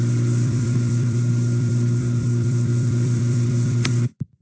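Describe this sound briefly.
Steady electrical hum with several overtones, over tape hiss, from an old cassette recording.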